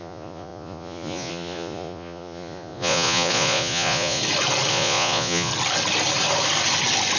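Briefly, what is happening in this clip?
Dry crackling of garlic cloves being peeled by hand, and a couple of sharp knocks of a kitchen knife on a wooden cutting board.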